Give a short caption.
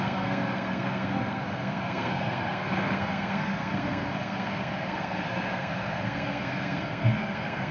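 Kobelco SK200-8 Super XM excavator's diesel engine running steadily as the machine digs and loads soil.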